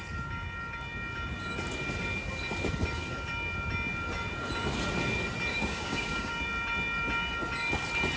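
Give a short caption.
Bilevel passenger cars rolling past at close range, with loud wheel-on-rail rumble and clatter, while a grade-crossing bell rings steadily.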